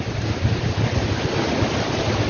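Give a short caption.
Sea waves washing in against the shore.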